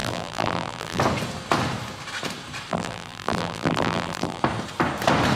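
Boxing sparring: punches landing on gloves and headgear and feet stepping on the ring canvas, about a dozen sharp thuds at irregular spacing, each with a short echo.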